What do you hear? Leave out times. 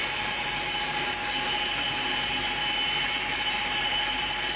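Woodmaster WM-412 four-sided planer-moulder running with its four cutter heads machining wooden strips fed through it: a steady, loud machine whine with a few constant high tones over a hiss of cutting.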